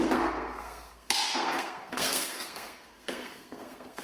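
Claw hammer and screwdriver prising protective packing off the edge of a door: a hammer strike right at the start that rings and dies away, a sharp knock about a second in, then several smaller knocks and scrapes.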